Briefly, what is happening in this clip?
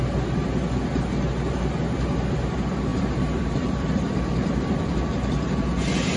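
Frick circular sawmill driven by a Caterpillar engine, running steadily with a deep engine hum while the saw works a log.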